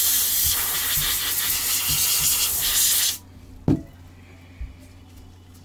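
A loud, steady hiss that cuts off suddenly about three seconds in, followed by a single thump.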